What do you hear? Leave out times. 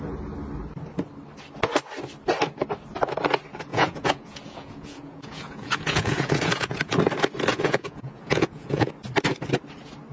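Small cosmetics, tubes and jars being set into clear plastic drawer organizer trays: a busy run of irregular plastic clicks, taps and knocks.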